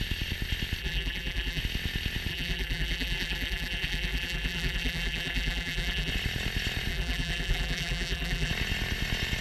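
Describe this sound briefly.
Kubota B7610 compact tractor's three-cylinder diesel engine running while clearing snow.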